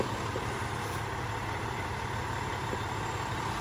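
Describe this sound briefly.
Semi truck's diesel engine idling steadily.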